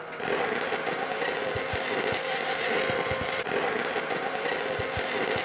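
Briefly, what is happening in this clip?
MIG welding arc on aluminum from a Miller Spoolmate 150 spool gun: a steady crackling buzz.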